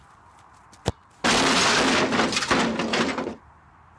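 A football kicked hard once, a sharp thud about a second in, followed by a loud, raspy shout of frustration lasting about two seconds.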